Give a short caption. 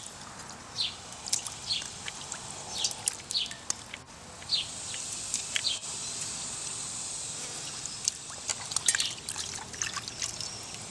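Water splashing and dripping in a stainless steel bowl as a raw octopus is rinsed by hand.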